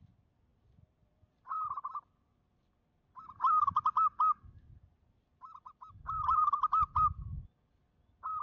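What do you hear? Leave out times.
Zebra dove (perkutut) cooing.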